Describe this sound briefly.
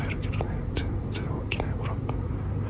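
A person whispering softly, with many short hissy, clicky sounds scattered irregularly over a low steady hum.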